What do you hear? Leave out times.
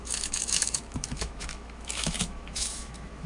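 Trading-card pack wrappers crinkling as a hand picks up, shuffles and stacks the snipped-open packs, with irregular light taps as they are set down on the table mat.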